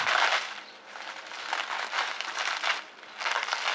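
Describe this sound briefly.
Clear plastic bubble-wrap packaging crinkling and crackling as it is handled and pulled open by hand.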